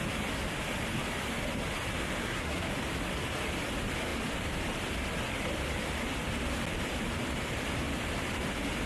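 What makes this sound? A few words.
waterfall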